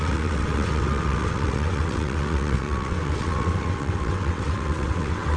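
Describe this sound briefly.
EMD SD70ACe diesel-electric locomotive's 16-cylinder 710 engine running with a steady low drone.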